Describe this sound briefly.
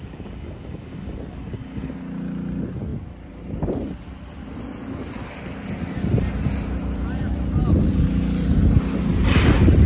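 Old water truck's engine running steadily while its fire hose sprays water.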